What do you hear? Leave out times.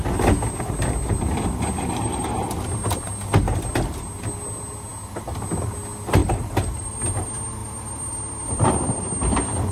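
Rear-loader garbage truck idling while trash carts are tipped and bags thrown into its hopper, with repeated bangs and thuds of carts and trash hitting the hopper.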